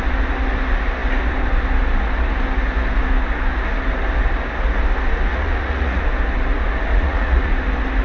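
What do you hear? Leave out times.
Steady background noise.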